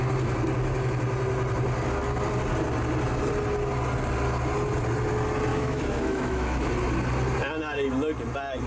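Crawler bulldozer's diesel engine running steadily under load, heard from inside the cab, as the machine is driven onto a trailer, with a steady tone over the engine drone. The engine sound drops off about seven and a half seconds in.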